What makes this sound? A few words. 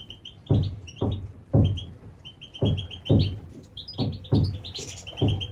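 goldfinch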